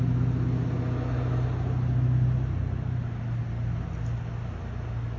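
Steady low engine hum of a motor vehicle running nearby, easing off slightly in the second half.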